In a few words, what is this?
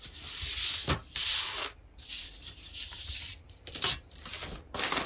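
ruler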